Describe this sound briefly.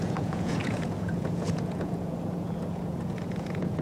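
Light ticks and taps against an aluminium boat hull, with small water splashes as a trout is let go over the side, over a steady low hum.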